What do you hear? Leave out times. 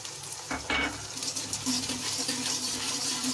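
Edible gum (gond) sizzling and crackling as it fries and puffs up in hot ghee in a metal kadhai, stirred with a wire skimmer that clicks against the pan.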